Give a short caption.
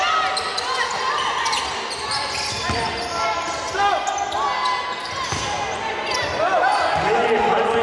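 People's voices in a large, echoing sports hall during a basketball game, with a basketball bouncing on the wooden court.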